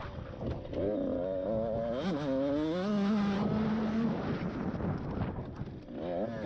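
Husqvarna TC 85 two-stroke 85cc dirt bike engine under hard acceleration, heard close from the onboard camera: the revs climb twice, hold steady between, and ease off briefly about five and a half seconds in.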